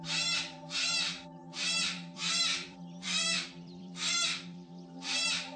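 Pink cockatoo (Major Mitchell's cockatoo) giving a run of about seven loud, harsh screeching calls, each about a third of a second long, spaced unevenly and partly in pairs.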